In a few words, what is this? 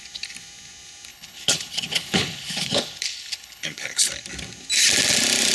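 impact wrench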